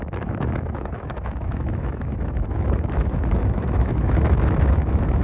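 Wind buffeting a phone microphone outdoors: a heavy, rumbling roar with a hiss over it. It starts abruptly just after the beginning out of silence and grows slowly louder.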